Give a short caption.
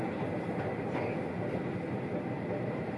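Keihan 800 series Keishin Line train running along the track, heard inside the driver's cab: a steady running noise of wheels on rail.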